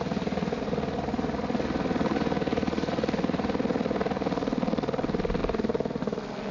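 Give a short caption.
A helicopter's rotor and engine running loud and steady while it flies a cow down in a sling slung from its cable. The loudness rises and falls without the noise ever stopping.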